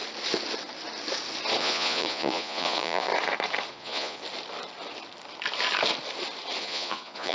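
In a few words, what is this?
plastic bag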